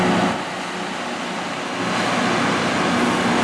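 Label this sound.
rail grinder train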